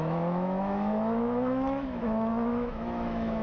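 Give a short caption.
Honda CBR650R's inline-four engine through its Akrapovic full titanium exhaust, accelerating.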